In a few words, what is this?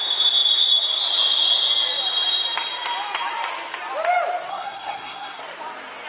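whistle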